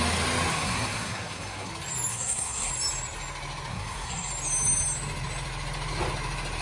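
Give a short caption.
Side-loader garbage truck's diesel engine running steadily while its automated arm tips a wheelie bin into the hopper and sets it back down.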